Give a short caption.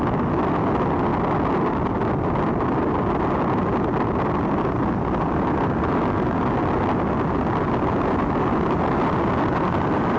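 Steady wind rushing over the microphone of a Triumph Daytona 675 rider at speed, with the bike's inline three-cylinder engine running under it. The wind noise is heavier because the helmet's chin curtain, which helps cut the wind, is missing.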